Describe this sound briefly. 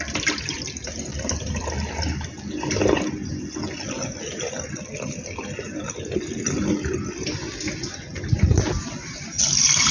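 Water pouring into a plastic bowl of rice.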